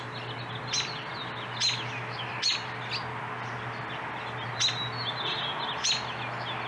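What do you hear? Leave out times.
Songbirds chirping.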